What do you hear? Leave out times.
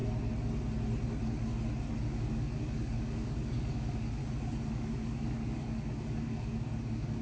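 1978 Ford F-150's 460 cubic-inch big-block V8 idling steadily.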